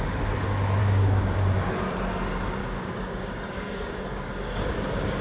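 Steady background road-traffic noise with a low engine hum that swells between about a half and one and a half seconds in; no bird calls stand out.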